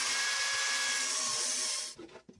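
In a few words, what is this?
electric drill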